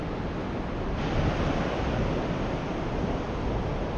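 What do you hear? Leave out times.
Pacific Ocean surf washing onto a flat sand beach, a steady rushing noise, with wind buffeting the microphone.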